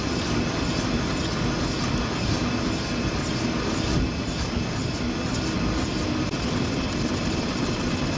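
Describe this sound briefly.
Milling machine running as its boring bar turns and cuts inside the bore of a steel forklift steering axle housing: a steady machining drone that barely changes throughout.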